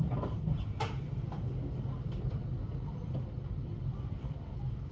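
Cabin running noise of a JR Hokkaido 721 series electric train moving along a station platform: a steady low rumble, with a couple of sharp clicks in the first second.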